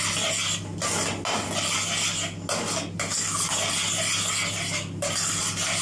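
A utensil scraping and clinking round a stainless steel pot as a thickening milk-and-starch cream is stirred without stopping, to keep it from forming lumps, with a few short pauses in the scraping.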